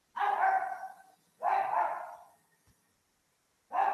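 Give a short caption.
A dog barking: three loud barks, each starting sharply and trailing off.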